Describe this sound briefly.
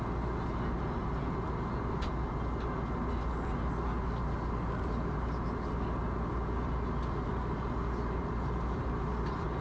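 Steady cabin noise of an Airbus A321neo in cruise: the rush of airflow over the fuselage and the hum of its CFM LEAP-1A turbofans, heard from a window seat over the wing, with a faint steady whine above it.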